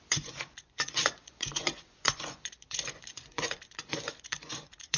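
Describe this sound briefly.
Kitchen prep sounds in sequence. First, baking paper rustles as it is handled.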